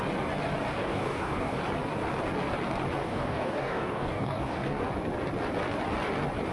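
Honda Shadow 125's small V-twin engine running at a steady cruising pace, mixed with wind rushing over the microphone as the motorcycle rides along.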